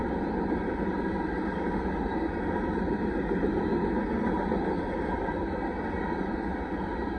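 Covered hopper cars of a freight grain train rolling past close by: a steady, loud noise of steel wheels running on the rails.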